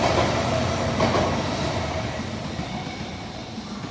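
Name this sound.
train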